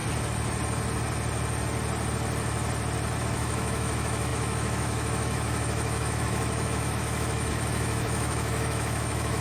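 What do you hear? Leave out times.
Hydraulic scrap-car baler running with a steady, loud hum from its motor and pump as its press lid folds down and compresses a car body.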